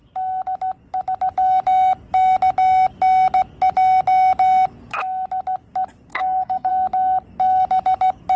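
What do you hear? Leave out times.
Morse code (CW) sent by hand on a straight key. It is heard as the Yaesu FT-817 transceiver's single-pitch sidetone beeping on and off in dots and dashes, with a few sharp clicks now and then.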